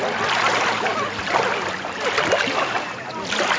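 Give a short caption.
Busy beach ambience: surf washing onto the shore in uneven surges, under the overlapping chatter of a crowd of bathers.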